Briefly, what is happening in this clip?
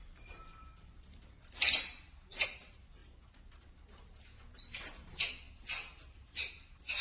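A small animal giving many short, very high-pitched chirps, each falling slightly in pitch.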